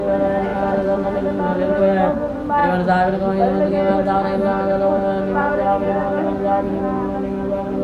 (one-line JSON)
{"title": "Unnamed Road, Markala, Mali - Turbo Quran 3", "date": "1996-01-13 17:49:00", "description": "Turbo Qur'an 3 All together now...", "latitude": "13.68", "longitude": "-6.07", "altitude": "288", "timezone": "Africa/Bamako"}